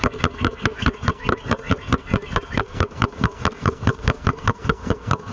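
Two basketballs dribbled low and fast on asphalt, bouncing together in a quick even rhythm of about six or seven sharp bounces a second, each with a short ring.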